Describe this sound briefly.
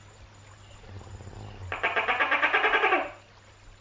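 Tokay gecko calling.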